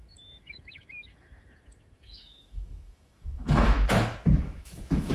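A few faint bird chirps, then about three and a half seconds in, the cabin's front door being opened: clicks of the latch and handle, knocks and thuds as the door swings and he steps in.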